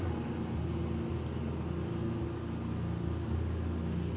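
Water spray from the spinning arms of a National Walking Sprinkler A5 pattering steadily on concrete, like rain, with a low steady hum underneath.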